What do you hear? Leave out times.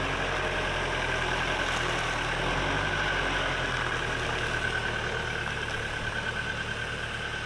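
Propane-powered Hyster Fortis 50 forklift running and being driven.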